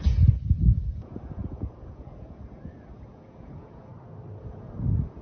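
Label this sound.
golf shot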